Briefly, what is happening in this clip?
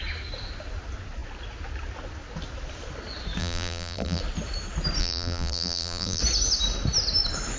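Small forest birds singing.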